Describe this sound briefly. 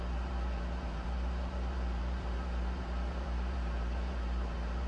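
A machine-tool spindle and its drive motor running steadily with an even hum.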